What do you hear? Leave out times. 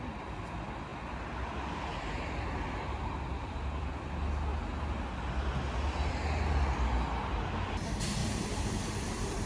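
City street traffic: heavy-vehicle engines rumbling, with three short hisses of compressed air from air brakes.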